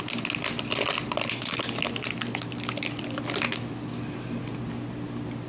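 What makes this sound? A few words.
snack wrapper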